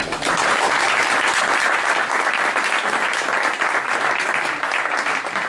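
Audience applauding: dense clapping that starts abruptly, is loudest in the first couple of seconds and slowly thins out toward the end.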